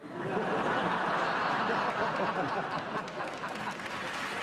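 Studio audience laughing and applauding, swelling up quickly in the first half-second and then holding steady.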